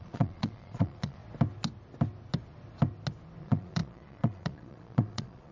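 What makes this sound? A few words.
car pedal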